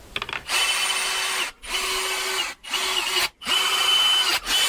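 A power drill or driver running in about five short bursts, each a second or less, with brief stops between them and a steady motor whine in each.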